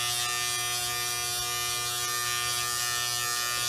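Electric hair clippers running with a steady buzz as they are worked over a man's head, cutting his hair.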